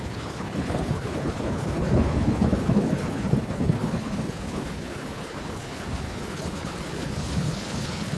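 Steady roar of heavy rain and churning floodwater, with a deeper rumble that swells between about one and four seconds in.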